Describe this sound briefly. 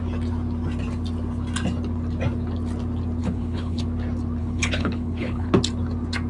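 Two people eating by hand at close range: chewing and small clicks and crackles as food is picked apart.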